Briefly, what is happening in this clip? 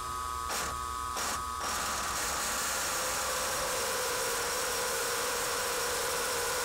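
Milling machine running with a face mill cutting a metal anvil block: a steady motor whine and hum.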